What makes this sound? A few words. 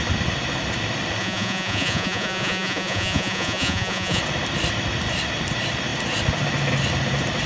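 hand file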